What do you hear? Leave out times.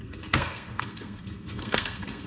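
Sharp cracks and snaps of dry wood while a rope is pulled hard on a tree.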